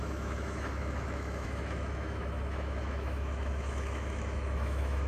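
Class S14 diesel train's engine running steadily under load on a climb: a continuous deep hum with a steady drone above it.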